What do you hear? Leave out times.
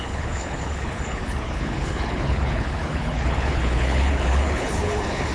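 A low rumbling wash of noise.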